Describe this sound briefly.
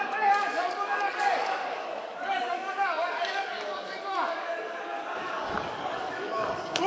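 Several voices calling and shouting over one another in a large echoing hall, with a few sharp knocks.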